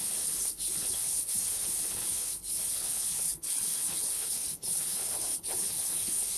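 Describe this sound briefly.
Compressed-air spray gun spraying gel coat.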